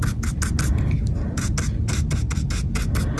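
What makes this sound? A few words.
paintbrush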